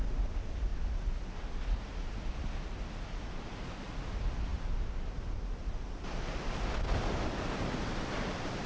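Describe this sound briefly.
Large storm waves breaking and washing up a gravel lake shore in a gale, the surf rising and falling as each wave crashes. Strong wind buffets the microphone with a heavy low rumble throughout.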